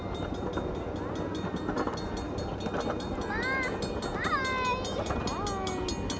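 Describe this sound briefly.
Miniature ride-on train running along its track, heard from a passenger car: a steady rumble with a fast, regular clicking of the wheels.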